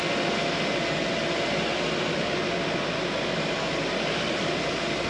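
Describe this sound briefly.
Car driving along a narrow lane: steady engine and tyre noise, with a humming tone that drifts a little in pitch.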